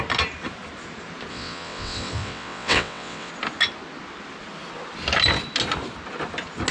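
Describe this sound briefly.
Scattered metallic clicks and clanks from a hydraulic floor jack and its steel handle being handled under an ATV's rear axle.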